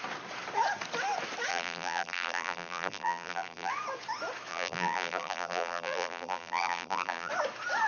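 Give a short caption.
A litter of young German Shepherd puppies whimpering and squeaking.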